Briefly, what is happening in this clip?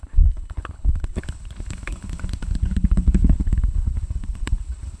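Fast close-microphone ASMR triggers.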